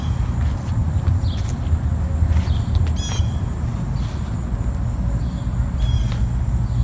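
Insects shrilling outdoors: a steady thin high-pitched whine, with a few short chirping calls breaking in, over a low rumble.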